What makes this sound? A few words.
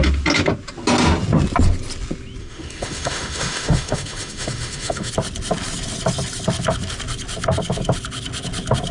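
tea whisk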